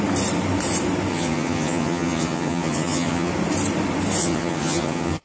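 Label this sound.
vegetable peeler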